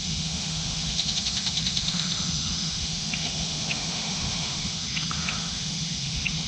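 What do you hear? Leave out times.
Insects buzzing steadily.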